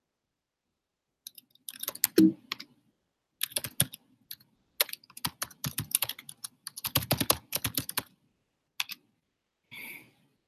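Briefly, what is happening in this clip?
Typing on a computer keyboard.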